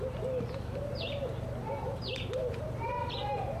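Birds calling: a continuous run of low, arching notes repeated several times a second, with higher, downward-sliding chirps every second or so.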